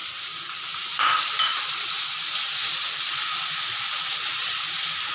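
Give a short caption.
Chopped onion sizzling in hot oil in a kadhai, stirred with a silicone spatula while it fries toward golden brown: a steady hiss.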